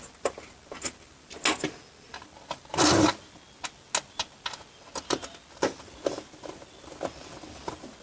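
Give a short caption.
Hands handling a plastic cordless-drill battery pack and small parts: scattered clicks, taps and scrapes of plastic.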